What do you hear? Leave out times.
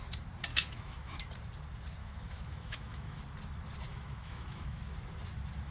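Small metallic clicks and rattles of tire inflation hose fittings being unscrewed by hand from a semi-trailer wheel end.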